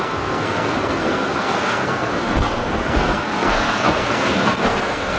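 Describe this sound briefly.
Water rushing and churning past the hulls of a sailing catamaran making good speed, mixed with wind buffeting the microphone.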